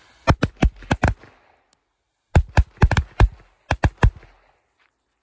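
A string of small Wolfpack firecrackers going off: about a dozen sharp cracks in two quick rattling bursts, the first about half a second in and the second about two and a half seconds in.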